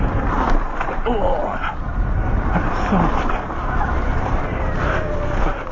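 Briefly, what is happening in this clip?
Riding noise from a Sur-Ron Light Bee X electric dirt bike on a leafy, muddy trail.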